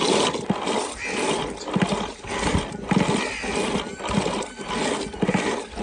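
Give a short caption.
Wooden churning stick spun back and forth by a rope in an earthen pot of curd, making a rhythmic swishing with each pull as curd is churned into butter and lassi.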